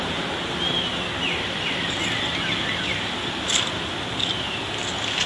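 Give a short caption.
Steady wind noise rumbling on the microphone.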